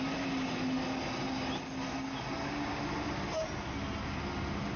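Diesel engine of a heavily loaded tandem-axle cargo truck straining up a steep grade, a steady low drone at a constant pitch as it pulls slowly in a low gear.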